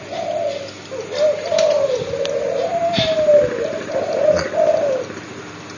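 A dove cooing in a long run of low, wavering notes, with a few faint clicks.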